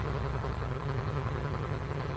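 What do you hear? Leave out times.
Freshly rebuilt Detroit Diesel 2-71 two-cylinder, two-stroke diesel starting up.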